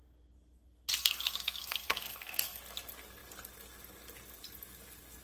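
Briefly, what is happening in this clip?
Kitchen work sounds.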